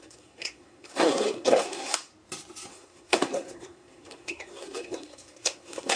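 Metal-on-metal clatter, scraping and sharp clicks from handling the steel chassis and plug-in circuit cards of a Bentley Nevada 5000 series vibration monitor's card rack. The clatter comes in bursts, loudest about a second in and again near the end as a card is gripped and worked loose from the rack.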